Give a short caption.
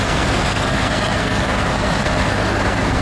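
Vintage belt-driven threshing machine working, powered by a tractor engine running at a steady speed, with a continuous mechanical hum.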